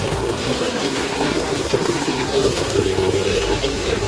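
Water from a courtyard wall fountain splashing steadily into its basin.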